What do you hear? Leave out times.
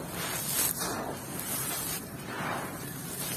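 Handfuls of gritty red dirt and small pebbles poured and crumbled onto a floor.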